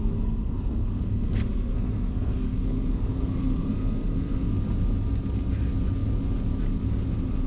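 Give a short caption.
GMC Hummer EV driving over rough off-road ground, heard from inside the cabin: a steady low rumble of tyres and suspension, with the electric motors' faint whine drifting slowly up and down in pitch. A few short sharp knocks come through, scattered across the stretch.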